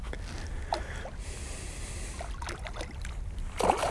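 Water around a small fishing boat over a low wind rumble on the microphone, with a few light knocks and a louder, splashier patch near the end.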